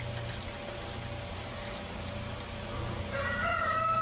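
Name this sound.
rooster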